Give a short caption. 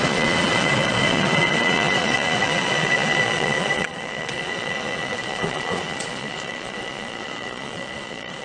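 An ÖBB class 4024 (Bombardier Talent) electric multiple unit pulls away and runs past close by, with wheel-on-rail rumble and a steady high whine.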